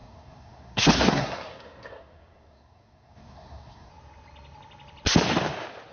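Two rifle shots from a Howa 1500 Mini Action in .223 Remington, about four seconds apart, the first about a second in. Each is a sharp crack followed by an echo that fades over about a second.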